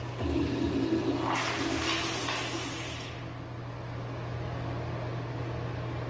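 Commercial toilet's chrome flushometer valve flushing: a loud rush of water starts about one and a half seconds in and lasts about two seconds, then the water swirls down the bowl more quietly.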